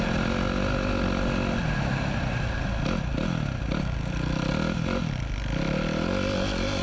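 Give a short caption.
Dirt bike engine being ridden through snow, revving up and down over and over as the throttle opens and closes and the gears change.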